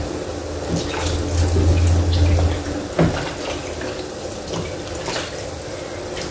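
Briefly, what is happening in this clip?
Hot oil sizzling steadily in an electric deep fryer as balls of mikate dough fry, with scattered soft scrapes and clicks from dough being handled in a plastic bucket.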